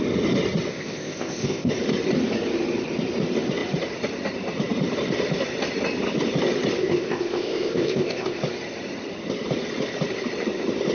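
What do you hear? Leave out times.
ICF-built three-phase MEDHA electric multiple unit passing close by, its wheels clicking rapidly over the rail joints.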